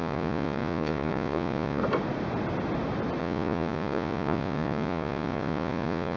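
A Phillips screwdriver tapping and clicking against a machine screw as it is fitted into the screw head: about six faint, short clicks, scattered over a steady hiss.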